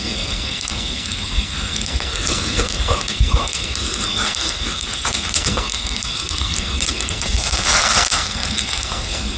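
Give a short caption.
Close-up eating sounds: charcoal-grilled gizzard shad being torn apart by hand and chewed.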